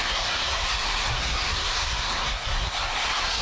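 Steam locomotive 'Duchess of Sutherland', an LMS Princess Coronation Class 4-6-2, gives off a loud hiss of steam that swells and eases about once a second over a low rumble.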